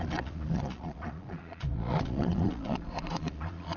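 Light clicks and taps of a small screwdriver working a screw on metal construction-kit plates, with one sharper metal click about two seconds in, over a low steady drone.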